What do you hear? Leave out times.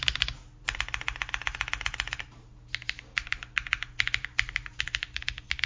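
Typing on a KBDfans Tofu65 2.0 custom mechanical keyboard with HMX Canglan V2 switches, GMK Handarbeit R2 keycaps, a polycarbonate plate and full foam.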